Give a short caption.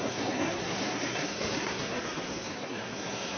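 Freight train cars rolling past, a steady loud rumble of steel wheels on the rails.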